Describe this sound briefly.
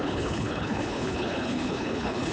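New York City Subway 5 train pulling into the station.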